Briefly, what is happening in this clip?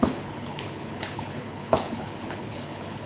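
A handful of sharp, light clicks and knocks of kitchen containers and utensils being handled on a counter.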